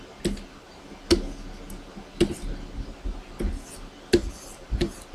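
About ten short, sharp clicks and taps at uneven intervals, from a stylus and keys at a pen-display drawing station.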